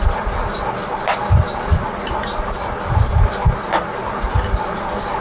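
Light taps and clicks of a clothes-peg tong's steel spoon tips against plates as orange segments are picked up and set down, with two sharper clicks, about a second in and about three and a half seconds in.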